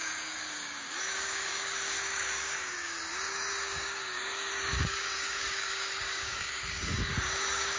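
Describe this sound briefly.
Cordless drill spinning a foam polishing pad on a plastic headlight lens, its motor whine stepping up and down as the trigger is squeezed and eased.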